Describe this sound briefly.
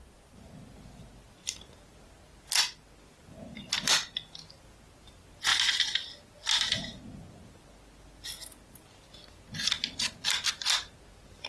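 Restored Astra Cadix .38 Special revolver being worked by hand: sharp metallic clicks of the action as the cylinder is turned and the hammer is cocked and snapped, dry, without firing.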